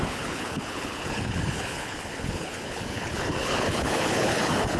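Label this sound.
ocean waves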